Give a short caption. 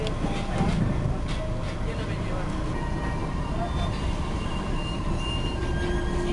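Commuter train running along the rails, heard from inside the carriage: a steady low rumble with scattered clicks from the wheels and track.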